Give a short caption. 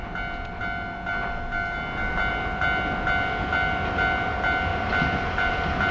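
An electric train passing over a level crossing, its wheels clattering over the rail joints. As it dies away, the crossing's warning bell is heard ringing in even, repeated strokes.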